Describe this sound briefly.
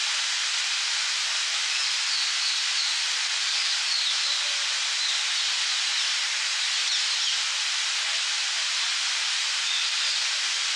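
Fountain jet spraying up and splashing back into a pond basin: a steady rush of falling water. Small birds chirp now and then over it, in short bursts.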